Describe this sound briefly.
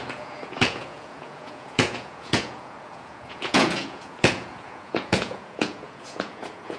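A basketball bouncing on a concrete floor: a series of irregular thumps, some single and some in quick pairs.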